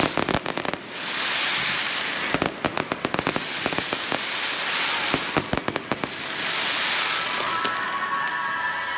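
Fireworks display: aerial shells going off in three quick clusters of sharp crackling bangs, with a loud hissing rush between the clusters. Near the end the bangs stop and a steadier hiss carries on.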